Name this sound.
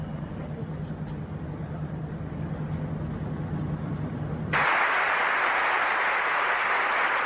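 applause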